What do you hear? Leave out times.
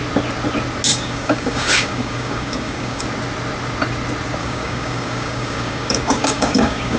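Small metal parts being handled and fitted: scattered clicks and light clinks as a steel motor bracket and a screw knock against a drill press head, in several short clusters.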